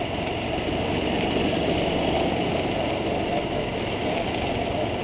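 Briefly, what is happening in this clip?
Golf cart driving on a dirt road, its small engine running steadily, picked up by a camera mounted on the cart's side.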